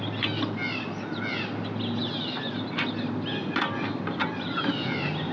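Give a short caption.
Lug wrench and lug nuts on a car's spare wheel being snugged down: a handful of sharp metallic clicks at uneven intervals. Small birds chirp in the background.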